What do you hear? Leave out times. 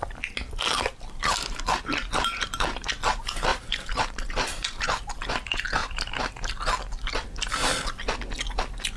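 Close-miked mouth sounds of a person eating braised bone marrow: wet chewing, lip-smacking and biting, heard as many short, irregular clicks.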